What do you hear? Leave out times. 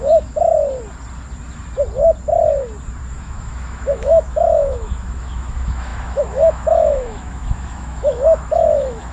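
Spotted dove cooing.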